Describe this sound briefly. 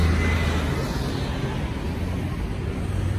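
Street traffic: a steady low rumble of cars on the road.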